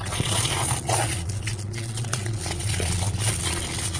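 Clear plastic shrink wrap being peeled off a phone box and crinkled in the hands, a steady run of small crackles.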